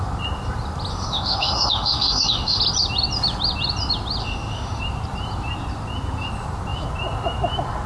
Lower Alloways Creek, NJ, USA - salem river
Dusk recording along closed section of road by a noisy, condemned bridge. Reedy, tidal wetlands.The bridge pops while birds and frogs sing.
21 April 2017